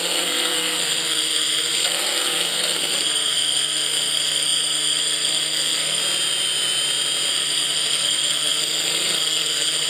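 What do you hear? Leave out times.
Brushless motors and propellers of a Quadrixette 30 FPV quadcopter, heard from its onboard camera: a loud, steady whine whose pitch keeps rising and falling as the throttle changes.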